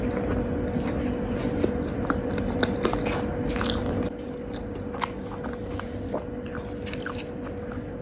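Close-up mouth sounds of a person chewing a big bite of a McDonald's fish fillet burger: wet smacks and small crunchy clicks, busier in the first half, over a faint steady hum.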